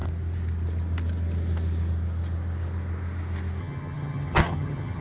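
A 2013 Ford Mustang's 3.7-litre V6 idling steadily with a low hum. The driver's door shuts with a single loud thump about four seconds in.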